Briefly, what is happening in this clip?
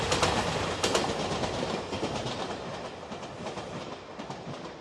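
JR Shikoku limited express train passing close by, its wheels clattering over the rail joints.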